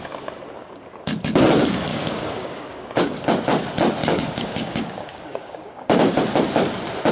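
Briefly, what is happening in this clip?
Röder 'Verführung' 114-shot, 25 mm fireworks compound firing.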